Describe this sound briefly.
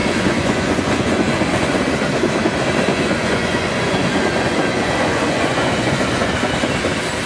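CSX freight train cars rolling past, wheels clattering steadily over the rails.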